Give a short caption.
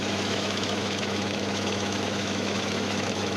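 Electric motor of a homemade floor-mounted wood lathe running steadily with a steady hum, spinning a wooden rod as a hand chisel is held against it.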